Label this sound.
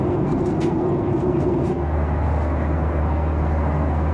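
airliner cabin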